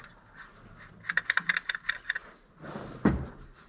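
Hand ratchet wrench clicking in a quick run of about ten clicks over a second, followed by a single dull thump.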